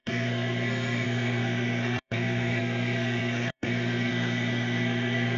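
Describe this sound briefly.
Steady electrical hum with many overtones from the powered-up cutaway car teaching model, unchanging throughout.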